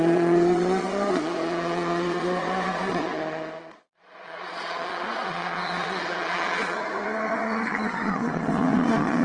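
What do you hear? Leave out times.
Ford Fiesta R5 rally car's turbocharged 1.6-litre four-cylinder engine at full throttle, its pitch climbing and dropping back with each quick upshift.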